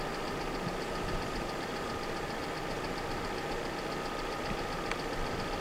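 Vehicle engine idling with a steady hum, a faint steady tone above it and a light, evenly spaced ticking.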